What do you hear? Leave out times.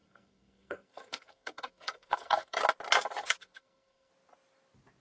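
A hand scooping wet gypsum plaster out of a plastic tub.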